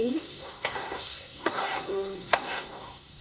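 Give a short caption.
Margarine sizzling and bubbling in a hot frying pan, with a metal spatula stirring it and clicking against the pan half a dozen times.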